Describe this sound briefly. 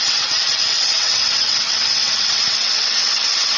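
Handheld electric marble cutter with a diamond blade running steadily at full speed and wet-cutting a 45-degree corner through a marble strip. It makes a steady high whine over the hiss of the blade grinding through the stone.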